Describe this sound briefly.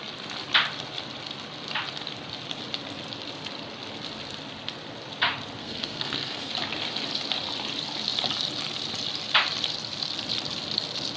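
A bread patty frying in hot oil in a pan.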